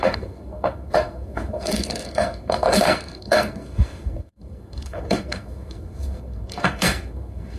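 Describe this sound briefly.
Plastic magnetic building tiles and marble-run track pieces clicking and clacking by hand as they are snapped and set into place. The knocks are sharp and irregular.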